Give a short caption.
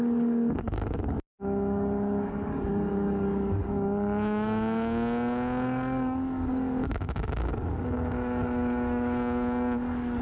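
Infiniti G37's 3.7-litre V6 through an aftermarket single-exit exhaust, driven hard. The engine note holds high and steady for long stretches, dropping and climbing again several times as it shifts and lifts off, with a few short sharp cracks.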